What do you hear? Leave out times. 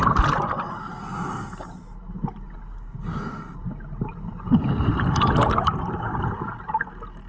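Scuba regulator breathing heard underwater.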